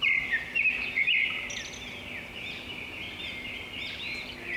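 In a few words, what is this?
bird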